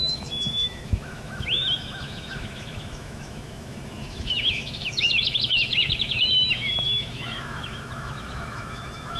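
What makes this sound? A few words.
birds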